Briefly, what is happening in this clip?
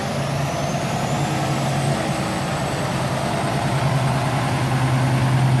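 Cummins ISX 14.9-litre straight-six turbo diesel of a 2007 International 9400i semi tractor running as the truck drives slowly around on gravel.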